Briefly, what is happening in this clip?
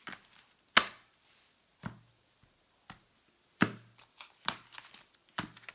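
A deck of large oracle cards being shuffled by hand and set down on a table: irregular crisp snaps and taps of the card stock, a few much louder slaps with a dull knock.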